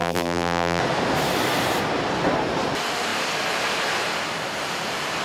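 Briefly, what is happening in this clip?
Steady rushing din of a truck assembly hall, a continuous roar of machinery and air.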